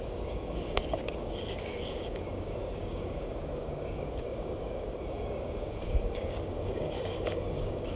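Steady low rumble of city background noise, with a few short clicks and knocks and one dull thump about six seconds in.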